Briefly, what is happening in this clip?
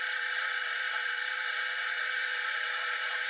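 Epoxy resin and wood piece turning on a wood lathe while a turning tool cuts the resin.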